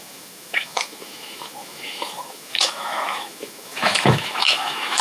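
Close mouth sounds of someone chewing a chocolate candy that she takes for toffee-filled: scattered soft, sticky clicks and smacks, the loudest about four and a half seconds in.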